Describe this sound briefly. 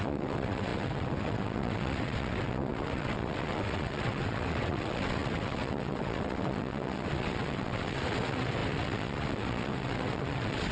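Steady wind rush on the camera's microphone as a BMW F 800 GS motorcycle rides along a gravel road, with the bike's running and tyre noise mixed in underneath.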